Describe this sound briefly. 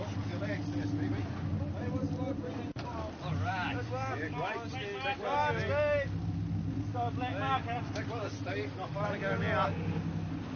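Sportfishing boat's engines running with a steady low drone.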